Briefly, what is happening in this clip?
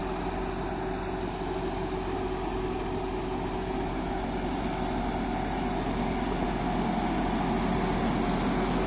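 John Deere 5075E tractor's 2900 cc common-rail diesel engine running steadily under load, driving a rotary tiller through the PTO to chop banana stalks.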